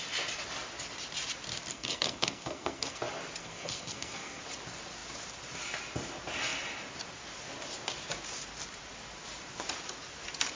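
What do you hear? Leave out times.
A sheet of white paper being folded by hand: irregular rustling and crackling, broken by many short sharp clicks and snaps as the paper is bent and creased.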